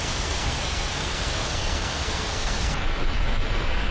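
Wind rumbling on the action camera's microphone, a steady noise that grows louder and duller about three seconds in.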